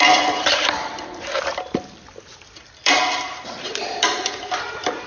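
A steel spoon clanking and scraping against a large aluminium pot while raw meat and vegetables are mixed in it: two loud ringing clanks about three seconds apart, with lighter clinks between.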